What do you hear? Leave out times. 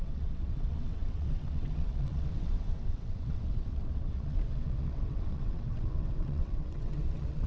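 Car driving on a wet road, heard from inside the cabin: a steady low rumble of engine and tyre noise.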